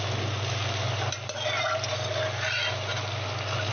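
Frying onions and tomatoes sizzling in hot oil in a non-stick pan as boiled chicken pieces are spooned in from a pressure cooker, with the sizzle flaring briefly as the pieces land and the spoon moves. A steady low hum runs underneath.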